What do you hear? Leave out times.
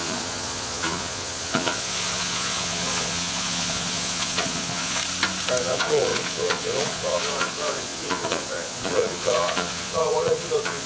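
Jerk chicken sizzling on a hot grill, a steady frying hiss.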